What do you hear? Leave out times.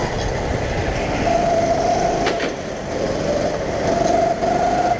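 Go-kart motor running at racing speed, heard from the driver's seat, loud and continuous, its pitch rising and falling again and again as the throttle comes on and off through the corners.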